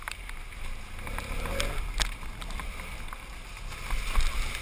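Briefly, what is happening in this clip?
BMW GS parallel-twin motorcycle engine running at low revs along a muddy, flooded trail, its pitch rising and falling with the throttle, over the rush of tyres and water. A few sharp knocks stand out.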